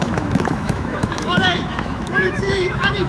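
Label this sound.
clapping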